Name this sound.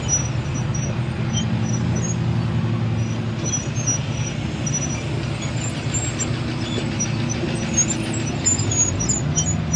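vehicle engine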